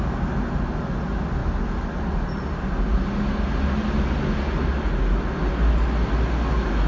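Steady low vehicle rumble with no distinct events, heard from inside a stationary car.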